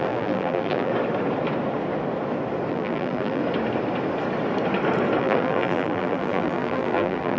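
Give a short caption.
Kobelco SK210 hydraulic excavator running under load as it digs soil and swings the bucket over a dump truck. Its engine and hydraulics make a steady noise, with scattered knocks and clatter from the bucket and soil.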